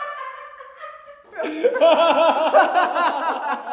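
Two men laughing hard together. After a brief lull, a long run of hearty ha-ha laughter starts about one and a half seconds in.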